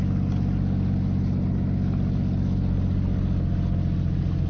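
Boat engine running steadily under way, a low, even drone with a fast regular beat.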